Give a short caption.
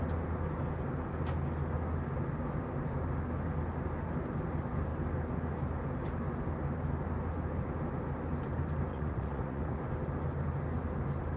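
Cabin noise inside an Airbus A321 airliner in flight: a steady low drone of jet engines and rushing air, with a few low hum tones under it and no change throughout.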